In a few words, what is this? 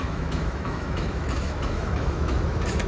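arc welder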